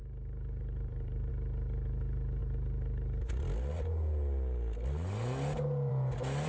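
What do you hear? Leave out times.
Citroën DS3 1.6 THP turbocharged four-cylinder petrol engine through its stock exhaust.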